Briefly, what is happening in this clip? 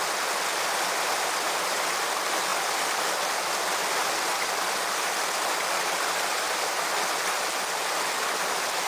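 Shallow rocky stream running over stones: a steady rush of water that does not change.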